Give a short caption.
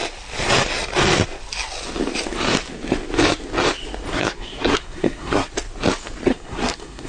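Frozen shaved ice dusted with matcha and milk powder being bitten and chewed close to the microphone.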